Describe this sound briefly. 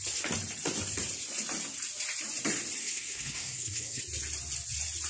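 Steady hiss of running water.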